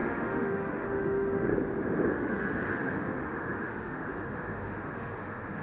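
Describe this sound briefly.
Steady rushing of wind and choppy water.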